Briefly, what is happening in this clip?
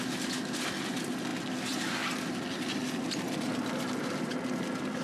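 A steady low machine hum, with a few light rustles and clicks over it.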